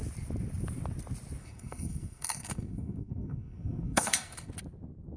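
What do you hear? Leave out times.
Winchester Model 1897 pump-action shotgun firing.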